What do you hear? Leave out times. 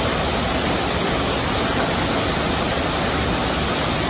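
Steady rainfall, an even hiss of many drops with no single drops or gusts standing out.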